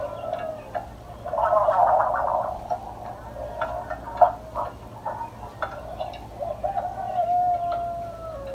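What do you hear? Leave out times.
Tinny sound playing from a tablet's small speaker.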